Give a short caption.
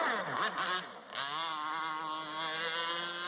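Radio-controlled catamaran's motor running at speed, its pitch rising and falling again and again as the throttle is worked through turns.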